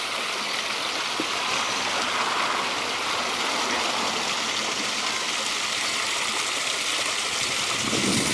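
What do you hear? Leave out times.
Small waterfall splashing steadily from a rock pile into a pond.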